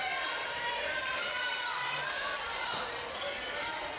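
Live court sound of a basketball game in a gym: a ball being dribbled on the hardwood floor, with faint calls from players and spectators echoing in the hall.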